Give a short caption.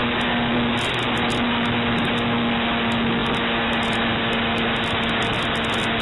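Parkzone Radian Pro glider's electric motor and propeller running at steady high power during a climb, heard from the airframe over heavy wind and airflow noise on the onboard camera's microphone. The motor's pitch holds steady.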